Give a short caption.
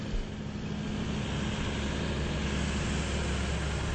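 Claas Dominator Mega 208 combine harvester's diesel engine running steadily.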